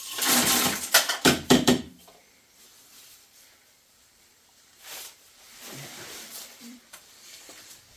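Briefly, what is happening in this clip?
Dishes, plates and glassware clinking and knocking as they are handled and set down on a floor cloth, in scattered bursts.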